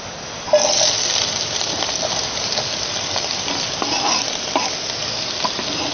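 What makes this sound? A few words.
frying pan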